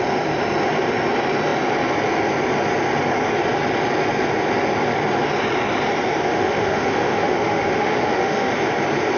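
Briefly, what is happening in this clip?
Gas torch flame hissing steadily while it heats a copper-to-aluminum tube joint for flux-cored aluminum solder.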